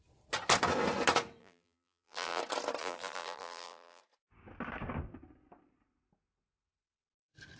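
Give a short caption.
A car tyre rolling onto and crushing a run of different objects, heard as about seven separate bursts of cracking and crunching with short silences between.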